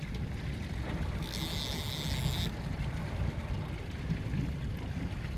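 Sportfishing boat's engine running low and steady, with wind on the microphone. About a second in, a high hissing buzz starts suddenly, lasts just over a second and cuts off.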